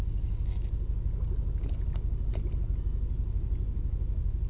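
Steady low rumble of wind buffeting the microphone of a body-mounted camera, with a few faint ticks about two seconds in.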